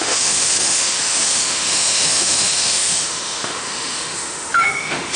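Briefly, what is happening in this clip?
Small steam saddle-tank locomotive shunting, its open cylinder drain cocks blowing off steam in a loud hiss that swells and eases.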